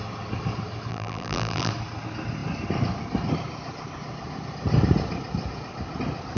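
Diesel engine of a mobile crane running steadily at low revs during a lift. Irregular low buffets on the microphone come over it, the strongest about five seconds in.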